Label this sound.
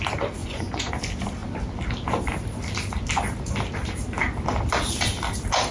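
puppies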